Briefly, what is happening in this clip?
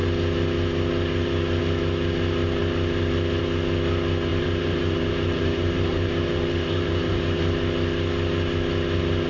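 Tour boat's engine running steadily: a constant low drone that holds the same pitch and level throughout.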